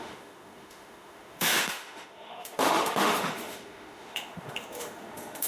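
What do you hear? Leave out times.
Rifle and handgun shots on a shooting range firing line.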